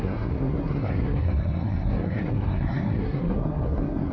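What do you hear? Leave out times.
Wind rushing over the microphone while riding down a ski run.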